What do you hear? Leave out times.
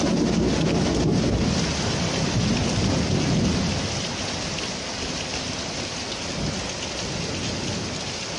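Heavy downpour of rain drumming steadily on flooded paving.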